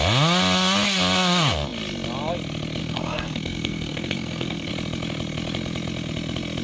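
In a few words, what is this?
chainsaw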